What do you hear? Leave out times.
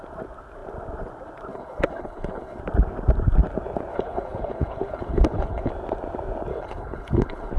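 Muffled underwater water noise picked up by a camera held below the surface while snorkeling, with irregular low rumbling surges and scattered faint clicks.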